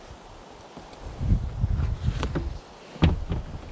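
Low thumps and handling rumble, then a sharp click about three seconds in as a car's rear passenger door is unlatched and opened.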